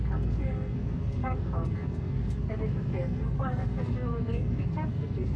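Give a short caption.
Steady low rumble of an Airbus A330 cabin on the ground after landing, with a cabin PA announcement in a language other than English running over it.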